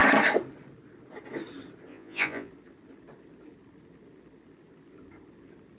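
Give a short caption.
Small handling noises from fingers working a silicone jig skirt on a hook held in a vise.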